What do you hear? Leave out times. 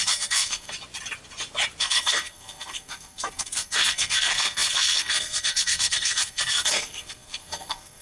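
Sandpaper rubbed over cast resin pieces in quick back-and-forth scratchy strokes, coming in bursts with short pauses between them.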